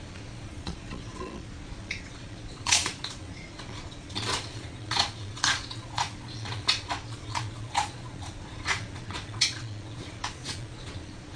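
Close-miked biting and chewing of a chocolate-coated ice cream bar: the hard pink shell cracks in a series of sharp, irregular crunches beginning about two and a half seconds in. A faint steady low hum runs underneath.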